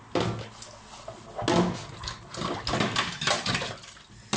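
Dishes and utensils knocking and clinking in a stainless steel sink as they are washed by hand: a handful of separate, irregular sharp knocks.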